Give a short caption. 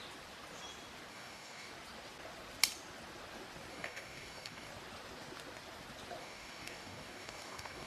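Steady background rush of a flowing stream, with scattered sharp clicks and knocks from a wooden spoon in a clay bowl and dry twigs being handled and laid on ashes.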